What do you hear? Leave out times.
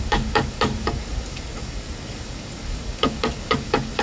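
Hammer driving nails into bamboo and wooden boards.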